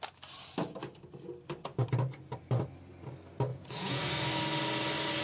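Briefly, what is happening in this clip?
Power drill boring a rivet hole. A few clicks and knocks of handling come first.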